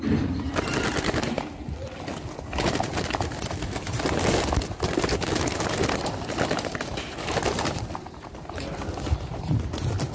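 A wire cage full of doves cooing in repeated swells every second or two, with rustling and fluttering among the crowded birds.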